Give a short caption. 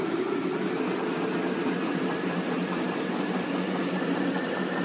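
Small DC electric motor running steadily, turning a ring of spinning foam-wheeled rollers: a continuous whir.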